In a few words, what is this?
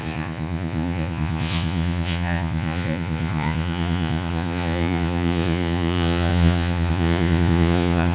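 engine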